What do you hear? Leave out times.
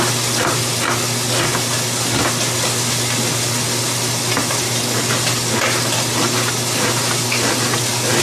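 Smoked bacon sizzling steadily in a frying pan as it renders its fat.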